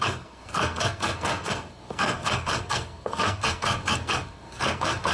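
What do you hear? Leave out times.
Fresh coconut being grated.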